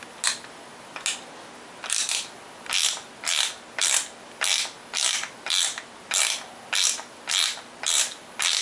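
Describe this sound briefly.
Flat-blade screwdriver tip scraping along the edge of a knife handle where the steel tang meets the wooden scales, in short, sharp strokes.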